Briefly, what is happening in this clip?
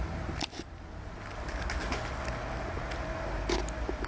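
Tumbler pigeons moving about in a loft.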